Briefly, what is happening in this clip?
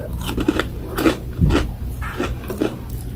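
Close-miked chewing of crunchy breaded shrimp: a quiet, continuous run of small crunches and wet mouth clicks.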